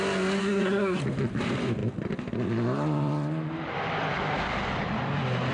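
Rally2 car engines at full throttle on a gravel stage: a Škoda Fabia RS Rally2 holds a steady high note, lifts about half a second in with a run of sharp cracks, then picks up and climbs again. Near the end a camouflaged Toyota GR Yaris Rally2 approaches on a lower, steady engine note.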